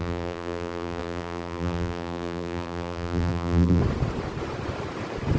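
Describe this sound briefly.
Monsoon rain falling steadily as an even hiss, with low gusts of wind buffeting the microphone several times.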